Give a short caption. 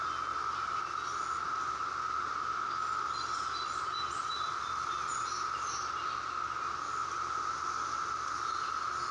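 Chorus of many periodical cicadas singing together: a steady, unbroken droning hum.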